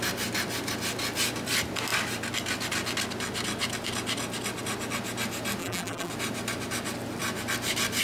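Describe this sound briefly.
Hand sanding of a carved walnut tray with a small folded piece of sandpaper: rapid, scratchy back-and-forth rubbing strokes with short pauses now and then, over a faint low hum.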